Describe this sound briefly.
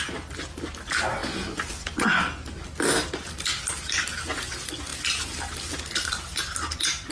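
Close-up eating sounds: wet chewing, smacking and slurping of cooked octopus tentacles, a steady run of irregular small clicks and smacks.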